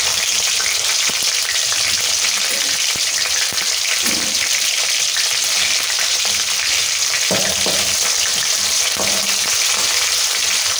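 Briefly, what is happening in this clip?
Green chillies and mustard seeds sizzling in hot oil in an aluminium kadai, a steady frying hiss. A metal ladle stirs them, scraping and knocking against the pan a few times.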